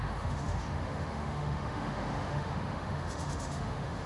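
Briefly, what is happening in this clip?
Steady low outdoor rumble with a few faint bird chirps.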